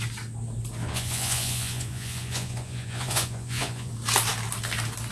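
Paper rustling and soft handling clicks as a page of a hardcover picture book is turned, loudest for about a second early on, over a steady low hum.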